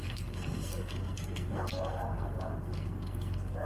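A person chewing a mouthful of American Beauty dragon fruit flesh: faint, scattered wet clicks and small crunches.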